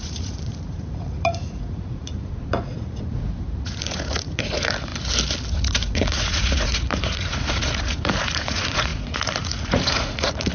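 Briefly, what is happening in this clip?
Hands kneading and squeezing floam slime packed with foam beads, making a dense, uneven run of crunching crackles and pops as the beads are squashed.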